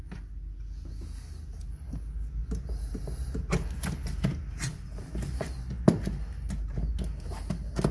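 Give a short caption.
Irregular clicks, taps and knocks of hands and metal tools working on a car battery and its terminal clamps, over a low steady rumble.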